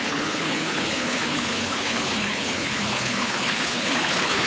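Methanol-burning light super stock pulling tractor's turbocharged engine going to full throttle as it launches off the line under load. The engine changes from a steady hum to a loud, rough full-power note about as the pull starts, with a high steady whine over it.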